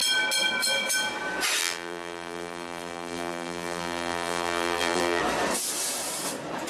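Hong Kong Light Rail car sounding its pitched warning signal in three quick pulses. The car then runs past on its tracks with a steady rolling rumble and hiss.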